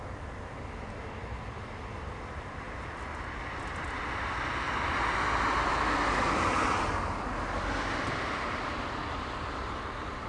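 A vehicle passing by: a rushing noise that swells from about three seconds in, is loudest around six to seven seconds, and then fades away.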